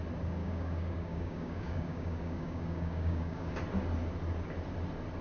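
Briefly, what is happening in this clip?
Schindler 3300 MRL traction elevator travelling, heard from inside the cab.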